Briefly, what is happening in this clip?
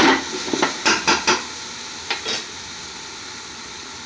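Chopped onions and garlic sizzling in hot oil in a large metal pot.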